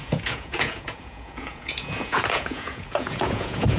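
Scattered light clicks and taps of cutlery and a takeaway food container being handled, with a dull thump just before the end.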